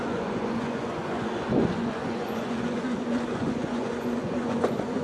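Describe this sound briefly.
Steady rolling and wind noise of a moving bicycle ride, with a constant low hum underneath and a few light knocks.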